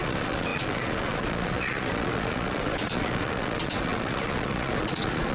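Computer mouse clicking: sharp clicks at about five moments, most of them quick doubles, over faint room tone.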